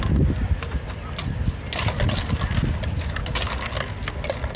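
Utensils clattering at a salad stall: scattered sharp clicks and knocks with a couple of dull thumps, over a steady low rumble.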